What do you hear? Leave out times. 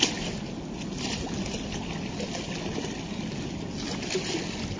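Steady rush of water flowing through a weir.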